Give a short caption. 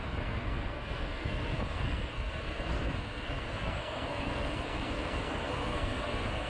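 A mountain bike ridden fast over an off-road trail: steady wind rush on the microphone, with tyre noise and the bike rattling over the ground.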